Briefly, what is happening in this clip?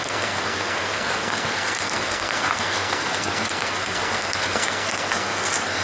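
Origami paper being folded and creased by hand: irregular soft crackles and rustles of the paper over a steady hiss.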